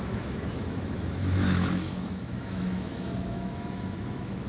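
Steady engine and road noise heard from inside a car following a loaded log truck in traffic. A louder rush of noise swells and fades about one and a half to two seconds in.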